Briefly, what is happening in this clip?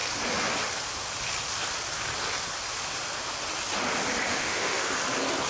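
Fire hose nozzle spraying a steady water jet onto burning debris: a loud, continuous hiss and splatter of water.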